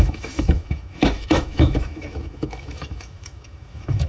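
Latches of a Smith & Wesson hard plastic pistol case clicking open: light clicks, then two sharp snaps about a quarter second apart a little over a second in, followed by quieter knocks of the case being handled and the lid opening.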